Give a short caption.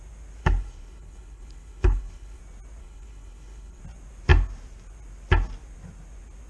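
Dull thumps of raw meat being patted dry with a paper towel on a wooden cutting board.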